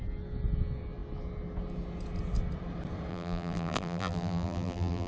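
A motor vehicle's engine running with a steady low rumble and hum. A single sharp click comes about four seconds in.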